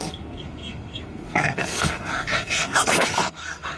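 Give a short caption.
Japanese Chin dog snuffling right at the phone.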